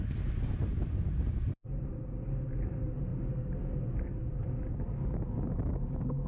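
Wind buffeting a handlebar-mounted action camera's microphone, with mountain-bike tyres rolling on asphalt, as the bike rides along at speed. The sound drops out for an instant at an edit cut about one and a half seconds in, then goes on with a steady hum.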